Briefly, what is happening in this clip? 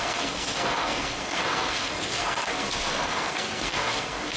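A gloved hand kneading butter, sugar and flour into streusel crumbs in a plastic bowl.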